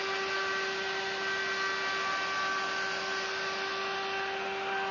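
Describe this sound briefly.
Electric plunge router running at a steady high speed, a constant whine over a dense hiss.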